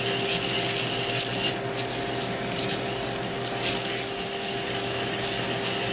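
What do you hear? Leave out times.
Green coffee beans stirred with a wooden spoon in a cast iron pan.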